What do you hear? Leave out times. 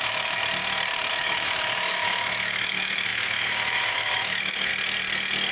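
A few light taps and clicks.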